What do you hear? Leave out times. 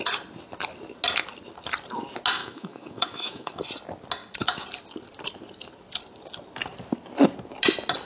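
Close-miked chewing and wet mouth sounds of a man eating rice, beans and meat in palm-nut stew, with a metal spoon scraping and clinking sharply on a plate now and then.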